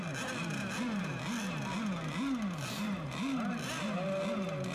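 Small two-stroke engine of a radio-controlled racing boat, its pitch rising and falling over and over about twice a second.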